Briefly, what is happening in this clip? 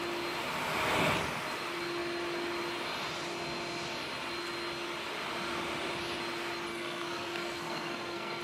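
Makita backpack vacuum running on a hardwood floor.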